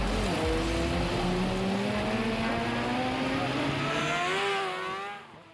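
Sport motorcycle engine accelerating, its pitch slowly rising, then fading out near the end.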